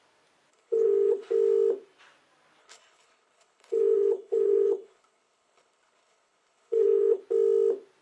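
Ringback tone of an outgoing phone call, played through small desktop speakers. It rings double, ring-ring, once every three seconds, three times, while the call waits to be answered.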